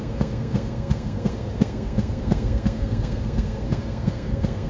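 Bare feet tapping on carpet in a steady beat: soft, dull thumps about three a second.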